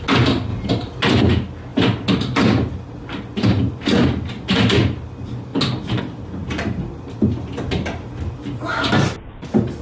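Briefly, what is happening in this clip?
Venetian blind's slats and headrail clattering and knocking as the blind is lifted and fitted into its mounting brackets.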